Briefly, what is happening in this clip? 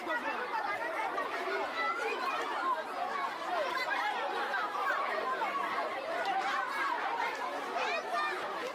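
A crowd of schoolchildren chattering and calling out all at once, many overlapping voices in a dense, steady hubbub.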